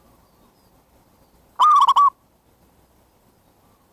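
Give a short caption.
Zebra dove (perkutut) calling.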